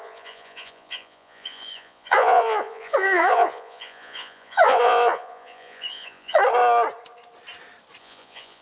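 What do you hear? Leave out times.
Coonhound baying treed.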